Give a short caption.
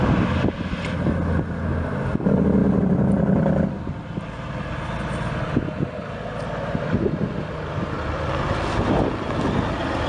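Caterpillar C15 turbo diesel in a Kenworth W900B semi truck running, its sound rising and falling.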